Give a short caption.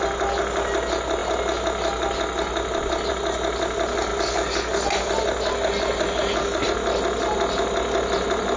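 Small electric motor of a rotating display turntable running steadily with a fast, even pulsing.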